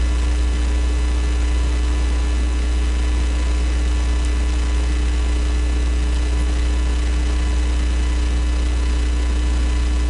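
Steady low electrical hum, mains hum in the broadcast audio feed, with faint steady higher tones above it and no other events.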